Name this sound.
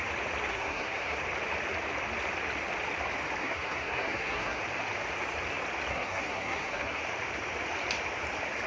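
stream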